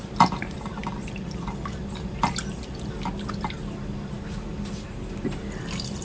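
Water splashing and dripping as hands wash pieces of tilapia in a glass bowl of water: soft, scattered drips and small splashes, the loudest about half a second in.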